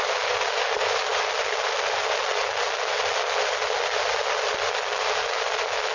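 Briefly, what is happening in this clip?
Steady hiss with scattered faint clicks and crackles.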